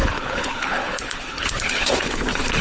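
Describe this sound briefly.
Mountain bike riding up a dirt and rock trail: tyres rolling over the ground, with many small clicks and rattles from the bike throughout.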